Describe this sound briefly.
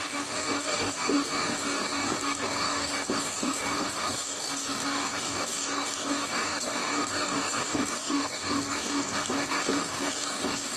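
Electric hand mixer running steadily, a constant motor whine as its twin beaters whip chilled cream in a metal bowl.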